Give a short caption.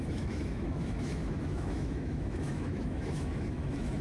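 Freight train boxcars rolling past: a loud, steady rumble of steel wheels on rail, with scattered clicks as the wheels pass over rail joints.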